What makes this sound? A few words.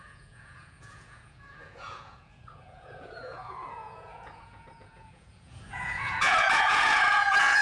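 rooster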